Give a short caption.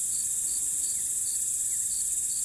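Steady, high-pitched chorus of insects with a regular pulsing call in the first part.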